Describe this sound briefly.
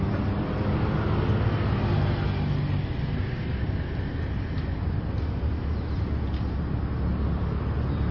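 Road traffic heard from inside a car.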